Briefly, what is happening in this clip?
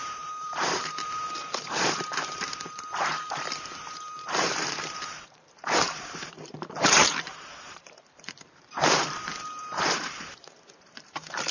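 Underwater recording during a diver-propulsion-vehicle cave dive: a steady high whine, most likely the scooter's motor and propeller, runs under dense irregular clicking and crackling.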